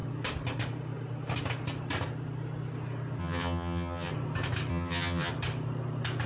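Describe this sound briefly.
Samsung microwave oven humming with a bag of popcorn popping inside.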